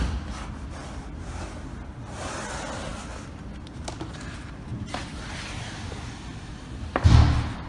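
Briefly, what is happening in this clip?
Large vinyl-coated wallpaper sample pages being handled and turned in a catalogue book: soft rustling swishes of paper several times.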